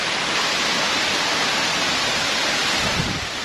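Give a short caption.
Waterfall: a steady rush of falling water.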